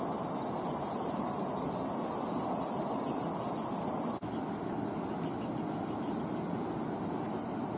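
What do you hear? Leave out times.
Insects shrilling in a steady high-pitched drone.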